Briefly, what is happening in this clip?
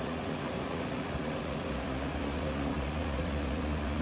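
Steady rushing of river water over rocks.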